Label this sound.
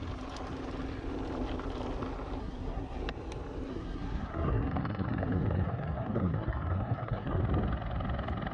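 helicopter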